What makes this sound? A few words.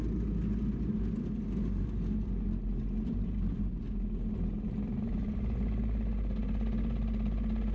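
go-kart engine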